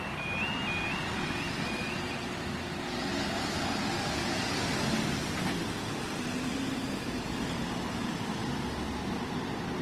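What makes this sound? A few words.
level crossing alarm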